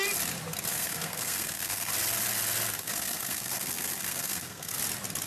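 Modified pulling tractor's supercharged V8 engine running at a loud, steady idle.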